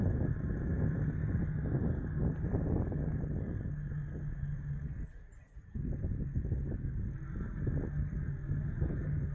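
Bicycle on the move: wind and riding noise rumbling on the microphone under a steady low hum, which drops away briefly about five and a half seconds in.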